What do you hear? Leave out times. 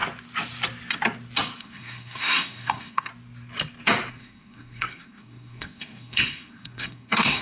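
Metal parts clinking and knocking as a chrome aftermarket brake pedal arm is handled and worked onto its pivot on a motorcycle: irregular sharp clicks.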